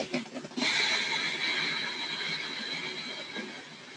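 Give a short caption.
A woman's deep breath.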